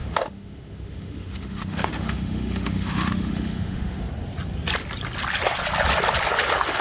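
Muddy water splashing and sloshing as a plastic toy is swished about in it by hand. In the middle there is a quieter stretch with only a low rumble, and the splashing comes back louder for the last couple of seconds.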